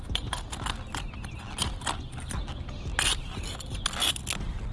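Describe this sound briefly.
Molten lava rock poured from a clay crucible onto blocks of dry ice.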